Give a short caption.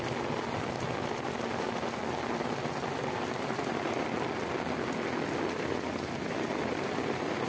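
Heavy rain pouring down on a flooded dirt road and a concrete slab: a dense, steady hiss.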